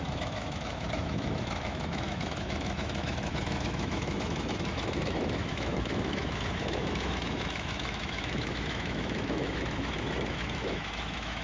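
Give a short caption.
The 1949 International rat rod pickup's engine idling steadily.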